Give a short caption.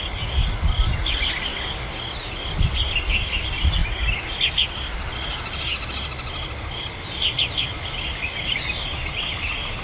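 Outdoor ambience: continuous high-pitched chirping in a rapid, repeating pattern.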